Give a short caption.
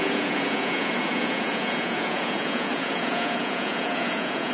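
Passenger train hauled by a NEWAG Griffin E4DCUd electric locomotive rolling slowly through the station.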